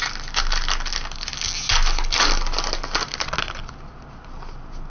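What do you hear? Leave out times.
Foil wrapper of a Bowman Draft baseball card pack being torn open and crinkled by hand.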